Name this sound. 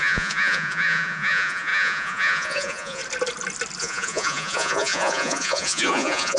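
water pouring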